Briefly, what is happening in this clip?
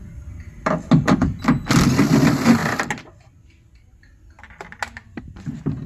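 Handling noises on a car door's bare inner panel during disassembly: scattered clicks and knocks.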